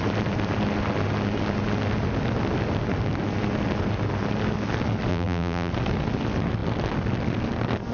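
An engine running steadily, with wind buffeting the microphone; about seven and a half seconds in its hum shifts to a slightly higher, clearer pitch.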